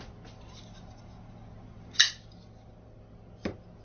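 Folding pocket knives being handled and laid out: a sharp metallic click a little past halfway through, with softer clicks near the start and near the end.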